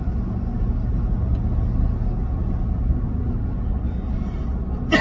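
A steady low rumble with a faint hiss, and a brief sharp noise near the end.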